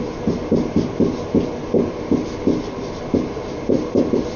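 Dry-erase marker writing on a whiteboard: a string of short, irregular strokes and taps, about three a second, as letters are drawn.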